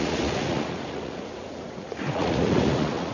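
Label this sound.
ocean waves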